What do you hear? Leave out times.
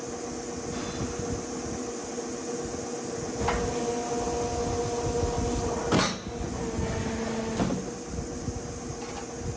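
Steel-bending press working over its steady running hum.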